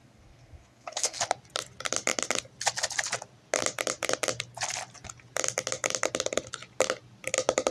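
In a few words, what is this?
fingernail tapping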